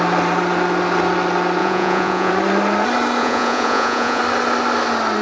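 Vitamix blender motor running at high speed, blending a thick squash sauce. Its pitch steps up about two and a half seconds in as the speed dial is raised, then it is switched off and spins down near the end.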